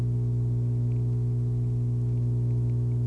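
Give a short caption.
Steady low electrical hum with evenly spaced overtones, unchanging throughout.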